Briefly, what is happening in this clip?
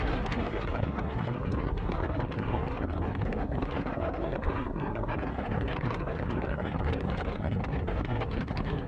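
Wind rushing over the microphone with the steady rumble of a moving pickup truck, heard from its open bed.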